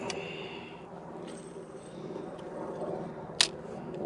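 Steady outdoor wind and water noise on a boat on open water. There is a faint click with a brief hiss just after the start, and a single sharp click near the end.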